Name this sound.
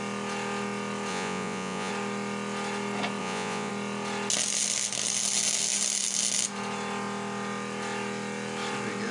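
arc welder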